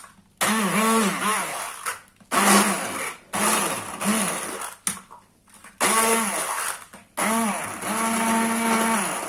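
Electric immersion (stick) blender puréeing fresh strawberries with lemon juice in a small bowl. It runs in about five short bursts with brief pauses between them, and the motor pitch dips and rises as the blade works through the fruit.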